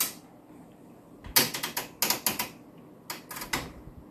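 Rotary range switches on a Tektronix 7603 oscilloscope's plug-in units clicking through their detents as the volts-per-division and time-per-division knobs are turned: a single click, then quick runs of several clicks, and one more near the end.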